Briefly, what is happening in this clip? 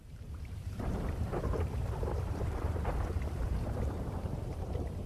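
A long roll of thunder over steady rain.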